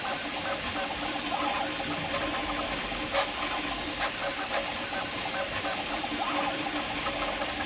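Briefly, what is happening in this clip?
Prusa MK4 3D printer mid-print on input-shaping firmware: its stepper motors whine and buzz through quick moves over a steady fan hiss.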